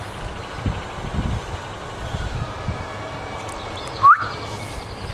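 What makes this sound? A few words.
dog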